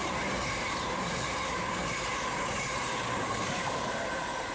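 CrossCountry Voyager diesel multiple unit passing through at speed: a loud, steady rush of wheels on rail and train noise, with a thin steady whine running under it.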